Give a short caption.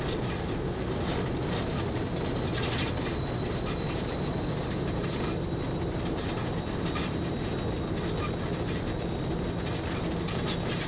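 Electric mountain rack-railway train of the Schynige Platte Railway running downhill: a steady low hum with continuous running-gear noise and scattered clicks and knocks.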